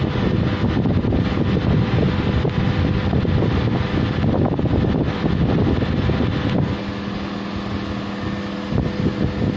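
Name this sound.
mechanical hum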